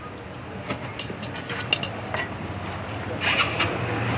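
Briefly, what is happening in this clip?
Scattered light clinks and taps of steel utensils as puffed rice (mudhi masala) is prepared and mixed in a stainless-steel tin, over faint traffic.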